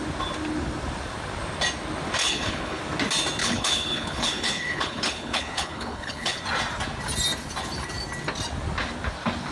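Kobelco SK170LC-10 excavator's diesel engine running under hydraulic load. About one and a half seconds in, a rapid series of metallic clanks and high squeaks starts as the arm and bucket swing up and curl, and it dies away near the end.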